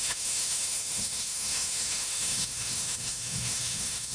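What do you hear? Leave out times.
Chopped onion sizzling in hot clarified butter in a nonstick frying pan, a steady hiss, with a few light taps of a spatula stirring it.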